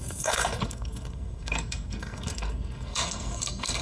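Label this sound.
metal chain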